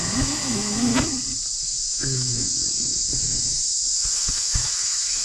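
Steady chorus of night insects, crickets, with a couple of short low calls over it in the first half and a single sharp click near the end.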